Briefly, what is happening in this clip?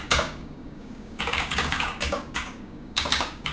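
Typing on a computer keyboard.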